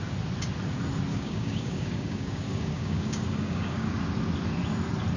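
Outdoor nature ambience: a steady high-pitched insect drone, faint short bird chirps every second or so, and a low steady rumble, with two faint clicks.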